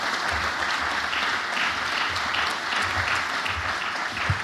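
Audience applauding steadily, welcoming a speaker.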